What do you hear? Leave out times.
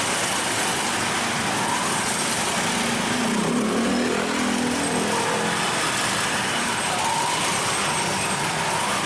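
Steady road traffic noise from motorcycles and cars in busy street traffic.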